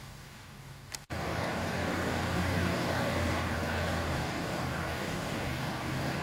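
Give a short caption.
Diesel engine of a concrete mixer truck running with a steady low hum.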